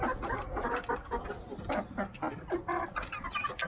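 A flock of Rhode Island Red chickens clucking softly while they feed, with many quick, sharp taps from pecking.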